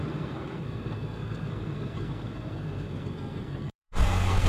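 4x4 tow truck's engine running low and steady, heard from inside the cab. After a sudden cut near the end, an engine idles much louder close by.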